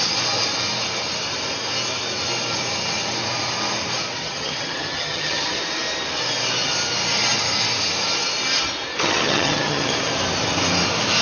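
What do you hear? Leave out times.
Portable table saw ripping pine pallet boards along the fence: the motor runs steadily while the blade cuts, its pitch sagging and recovering under the load.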